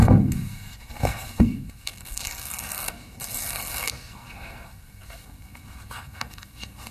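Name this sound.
paper tearing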